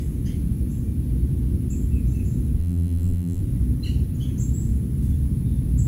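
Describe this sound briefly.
Outdoor ambience: a steady low rumble with scattered short, high bird chirps.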